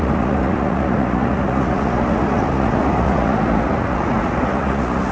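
Steady road and engine noise of a moving car, heard from inside the cabin: an even low rumble with no breaks.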